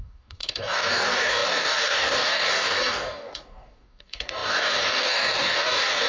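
A household electric motor appliance blowing with a loud, steady rushing noise, switched on twice. Each time it starts with a click and spins up, runs for about two and a half seconds, then clicks off and winds down.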